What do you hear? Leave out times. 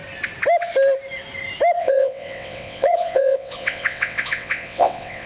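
Spotted dove cooing.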